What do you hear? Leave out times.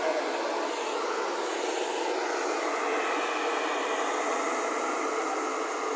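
JCB tracked excavator's diesel engine and hydraulics running steadily while digging mud, with a whir whose pitch rises and falls now and then as the arm works.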